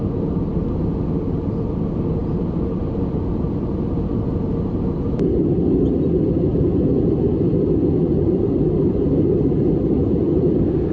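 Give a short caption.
Steady cabin noise of an Airbus A320 in flight, heard inside the cabin: a low drone of engines and airflow.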